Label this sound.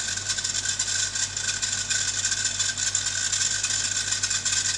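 cassette deck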